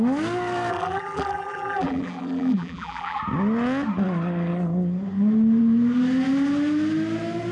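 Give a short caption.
Porsche 997 GT3 rally car's flat-six engine at full throttle on a rally stage.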